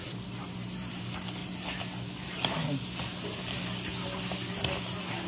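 Hands working flour and water into bread dough in a plastic bowl: a steady crackly rustle, with a couple of light knocks against the bowl about two and a half and four and a half seconds in.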